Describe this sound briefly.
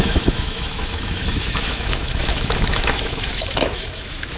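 Wind rushing over the microphone and the bicycle rattling over rough asphalt on a fast downhill, with scattered sharp clicks and knocks.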